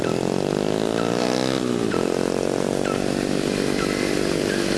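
Kawasaki Ninja 250 motorcycle engine accelerating under load: its pitch climbs, drops sharply at an upshift a little past one and a half seconds in, then climbs again and levels off.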